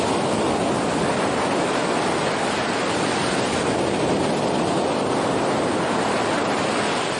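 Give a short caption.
Small waves washing up on a sandy beach.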